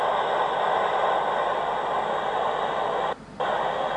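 Steady hiss of static from the space station's ham radio receiver. It cuts out briefly a little over three seconds in.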